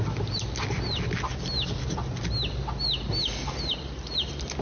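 A bird calling: a faint, quick series of short, high notes, each sliding downward, about two a second. A few soft clicks come in between.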